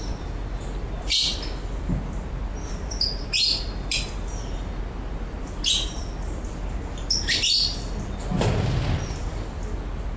dans le jardin pres dune volliére
Le Pradet, France